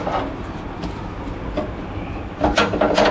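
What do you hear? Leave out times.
Clicks and light clatter of hand tools on the bolts and plastic clips of a 4WD's front bar as a screwdriver works them loose.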